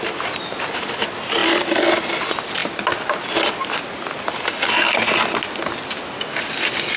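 Old braided rope gasket being peeled and pried out of a wood stove door's gasket channel with a small screwdriver: irregular scratchy tearing and scraping sounds, with a few sharp clicks about midway.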